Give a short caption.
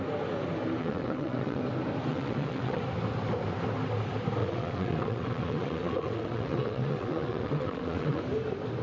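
Racing stand-up jet ski engines heard from a distance, their pitch rising and falling as the riders throttle through the turns, over a steady hiss of water and wind.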